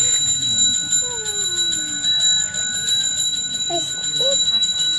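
Balinese ritual handbell (genta) rung continuously: a steady, high, bright ringing that keeps going without a break.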